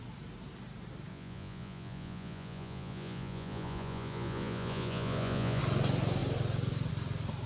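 A motor vehicle's engine running with a steady low hum, growing louder from about four seconds in and loudest near the end.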